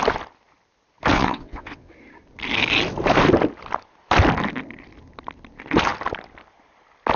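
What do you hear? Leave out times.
Underwater sound from a suction-cup DTAG on a feeding humpback whale.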